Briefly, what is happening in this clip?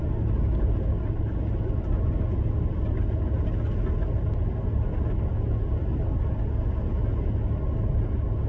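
A passing double-stack intermodal freight train makes a steady, loud low rumble.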